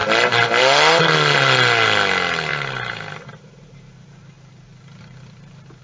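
Demolition derby car engine revving in quick blips, then one long rev about half a second in that winds down over the next two seconds and settles to a low, steady idle.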